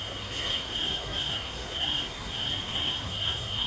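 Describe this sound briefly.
A cricket chirping steadily.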